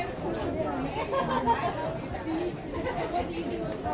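Several people talking at once, voices overlapping in general chatter, with no single voice standing out.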